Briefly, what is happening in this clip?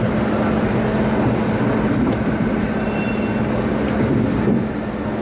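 Steady ventilation or air-conditioning noise in a restaurant dining room, with a constant low hum, and a couple of light clicks of a fork against a plate.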